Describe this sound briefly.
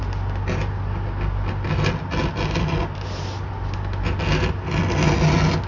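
Keen No. 3 edge beveler scraping along the edge of a vegetable-tanned leather belt strap in repeated irregular strokes, shaving off thin curls of leather, over a low steady hum.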